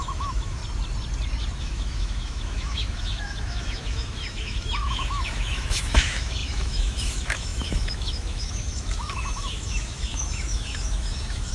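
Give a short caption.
Wild birds calling.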